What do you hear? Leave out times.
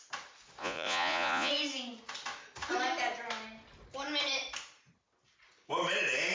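Children's voices talking and calling out over one another in a small room.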